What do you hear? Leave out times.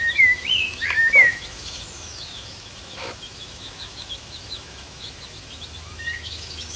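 Hen and her young chicks foraging: the chicks peep over and over in short high notes.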